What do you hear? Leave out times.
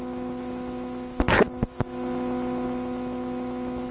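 Steady electrical hum from a cut-out microphone: a low buzz with a stack of overtones in place of the room sound.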